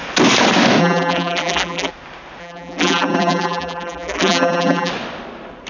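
Three gunshots, about 0.4 s, 3 s and 4.3 s in, each followed by a long fading echo.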